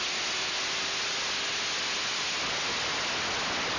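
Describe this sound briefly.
A nitro-burning A/Fuel dragster making a pass, heard from a camera mounted on the car and loud throughout.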